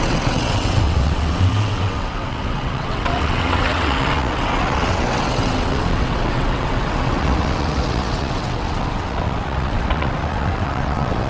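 Engines and tyre noise of slow-moving emergency vehicles passing close by: an ambulance, then a pickup and an antique fire truck, giving a steady low engine hum.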